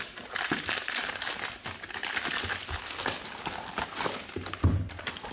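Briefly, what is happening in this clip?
Plastic poly shipping mailer being slit open with a hobby knife and pulled apart: irregular crinkling, rustling and tearing with sharp crackles, and a few dull knocks as the boxes inside are handled.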